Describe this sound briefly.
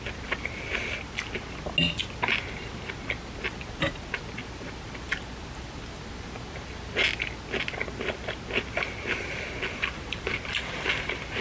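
A person chewing and smacking on a mouthful of jajangmyeon, with irregular wet mouth clicks that come in clusters.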